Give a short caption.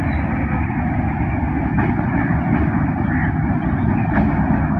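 Diesel locomotive running steadily at a distance as it comes slowly into the station on the loop line.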